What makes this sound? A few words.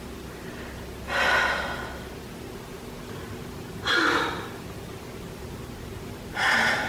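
sigh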